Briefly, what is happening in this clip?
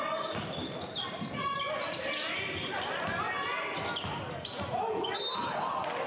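Live basketball game on a hardwood court in a gymnasium: the ball bouncing as it is dribbled, sneakers squeaking, and players and spectators talking and calling out.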